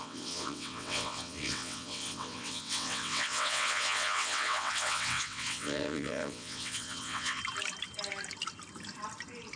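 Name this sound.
drain water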